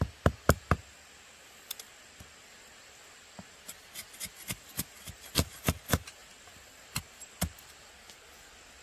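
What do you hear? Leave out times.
Machete blade chopping at a length of bamboo.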